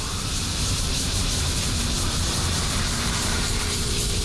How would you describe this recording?
In the woods, It has now become residential, Traffic Sound, Cicadas cry, Sony PCM D50+ Soundman OKM II